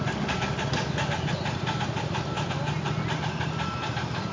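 Ride-on live-steam locomotive and its train of riding cars rolling past close by: a steady low rumble with rapid clicking from the wheels on the track. A short high beep repeats about every half second.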